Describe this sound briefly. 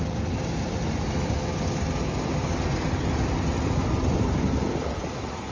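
John Deere combine running while harvesting soybeans through a MacDon FlexDraper header.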